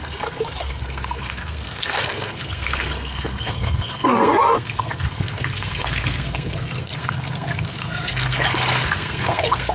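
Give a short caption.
Water trickling and splashing as gourami fry are scooped from a shallow pond with a hand net and the pond liner is gathered, with many small knocks and clicks throughout.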